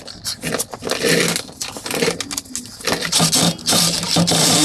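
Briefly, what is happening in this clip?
Cordless drill boring through the rubber centre of a car's lower control arm bushing, run in short bursts with its speed rising and falling.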